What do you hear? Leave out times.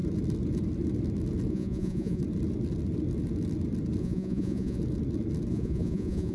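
Steady low rumble of a Boeing 737-800's CFM56-7B engines and slipstream heard inside the passenger cabin during the climb after takeoff.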